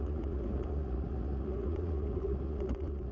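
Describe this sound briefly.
Steady, loud wind rush on the microphone of a camera moving along an asphalt road, with a low road rumble and a faint hum underneath; it runs on without a break.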